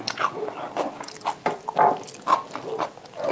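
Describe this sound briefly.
Close eating sounds of a person chewing a mouthful of rice and dal, with many small crackles and mouth clicks.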